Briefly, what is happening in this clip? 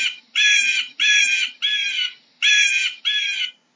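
Eagle calling.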